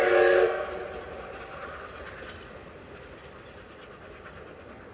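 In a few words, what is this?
steam locomotive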